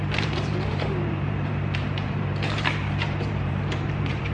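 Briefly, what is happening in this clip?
Crinkling and rustling of plastic treat bags and packing paper as items are lifted out of a box, in short irregular bursts with a few light clicks and knocks. A steady low hum runs underneath.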